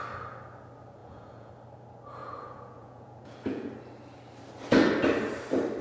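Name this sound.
breathing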